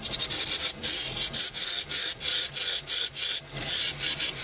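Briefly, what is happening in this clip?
Turning tool cutting a spinning wooden blank on a wood lathe: a steady rasping hiss as shavings come off.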